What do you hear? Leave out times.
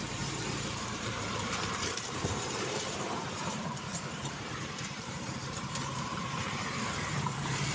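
Engine of a moving road vehicle running under wind and road noise.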